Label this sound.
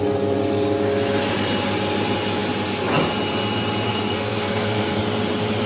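creasing machine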